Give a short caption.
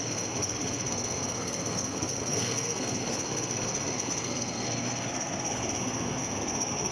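Steady factory machinery noise with a continuous high-pitched whine.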